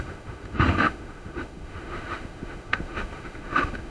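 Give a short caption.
Mountain bike rolling over a leaf-covered dirt track: tyres crackling over dry leaves and gravel, with scattered rattles and sharp knocks over bumps.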